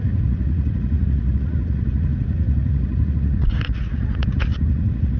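Motorcycle engines idling together in a steady low rumble, with a quick run of four or five clicks about four seconds in.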